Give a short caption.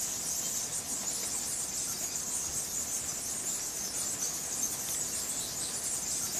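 Steady, high-pitched chorus of forest insects.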